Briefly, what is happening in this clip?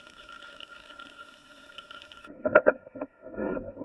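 Muffled underwater camera audio: a faint steady whine.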